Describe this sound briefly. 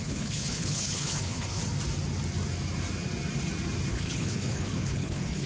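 A motor running steadily with a low hum, over a constant noisy background.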